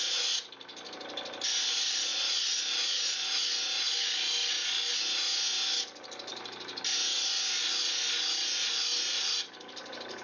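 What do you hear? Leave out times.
Opal being ground against a spinning resin wheel on a cabbing machine to round off the edge of the back bevel.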